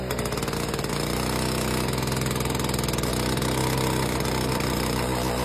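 Old Albanian-made tractor engine running at idle. Its speed dips briefly right at the start, then it picks back up and runs steadily.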